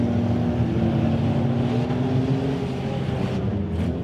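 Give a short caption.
Many demolition derby cars' engines revving at once, their pitches overlapping and rising and falling as the drivers accelerate and back off, with a few sharp knocks of cars colliding.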